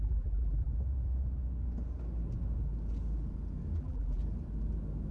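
Steady low rumble of engine and road noise heard from inside a moving vehicle's cabin, with a few faint ticks in the middle.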